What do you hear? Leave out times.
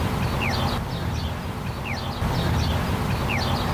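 Outdoor ambience.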